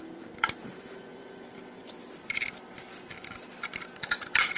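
Metal hand tools clicking and tapping on the engine while the timing cover is worked loose. A single click, then a short scrape, then a quick cluster of sharp metallic clicks near the end.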